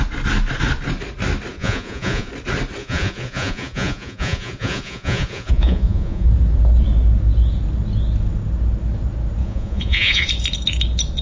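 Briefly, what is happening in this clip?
A carrot is rasped on a stainless steel box grater in rhythmic strokes.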